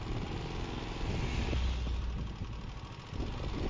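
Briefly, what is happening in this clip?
Motorcycle running on the road.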